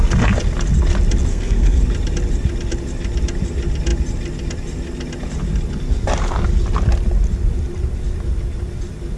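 A trailer wheel spinning freely on its hub bearing after being turned by hand: a low rumble with a faint steady hum and light irregular ticking that dies down toward the end. A brief rustle about six seconds in.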